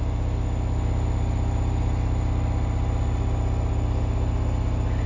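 Steady low hum with a faint high-pitched whine above it, unchanging throughout.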